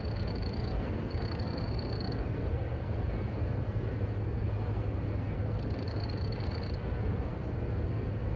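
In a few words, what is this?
cricket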